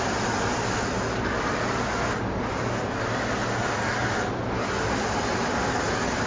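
Philips SmartPro Compact FC8776/01 robot vacuum running on a hard floor: a steady whirring hiss from its suction fan and brushes over a low hum. The hiss dips briefly twice.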